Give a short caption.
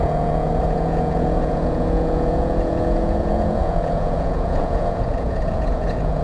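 Acura Integra race car's four-cylinder engine running hard under load, heard from inside the stripped cockpit.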